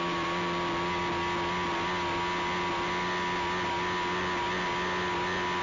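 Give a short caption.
A loud engine held at high, steady revs.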